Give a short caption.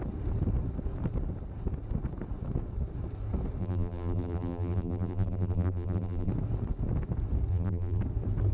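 Wind buffeting the microphone of a moving camera, a loud, continuous low rumble.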